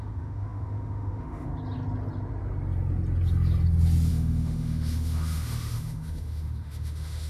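Low vehicle rumble heard from inside a car. It swells to its loudest a little past the middle, with a hiss rising alongside it, then eases off.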